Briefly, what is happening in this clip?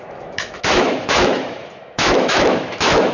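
AK-pattern rifle fired in rapid strings, each shot trailing a short echo.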